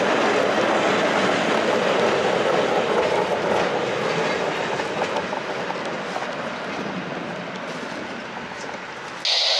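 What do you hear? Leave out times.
Brandt road-rail truck's diesel engine working as it moves a cut of gondola cars along the track, their steel wheels rolling on the rails.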